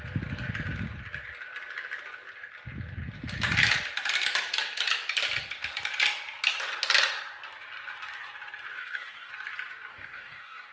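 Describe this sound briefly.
Several marbles rolling together through a plastic marble run, making a steady rolling rattle.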